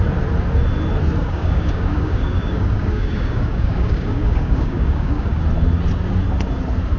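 Steady rumble of road traffic, with faint voices in the background and a faint high beep repeating a little faster than once a second during the first half.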